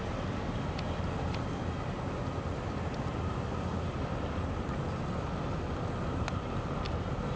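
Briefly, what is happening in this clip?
Wind buffeting the microphone outdoors, a steady rushing rumble with a few faint clicks.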